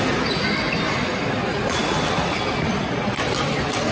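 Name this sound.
badminton shuttlecock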